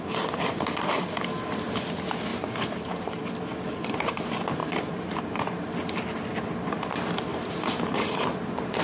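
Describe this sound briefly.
Paper-and-foil wrapper of a milk chocolate bar crinkling and rustling as it is unfolded and handled, with a few tearing sounds.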